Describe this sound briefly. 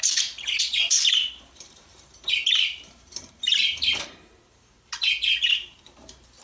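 Pet budgerigars chattering: a busy run of quick, high chirps, warbles and squawks, broken by short pauses.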